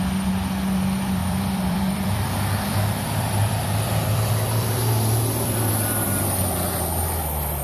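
Pulling semi truck's diesel engine running hard under load, a loud, steady, deep drone as it drags a weight-transfer sled down the track.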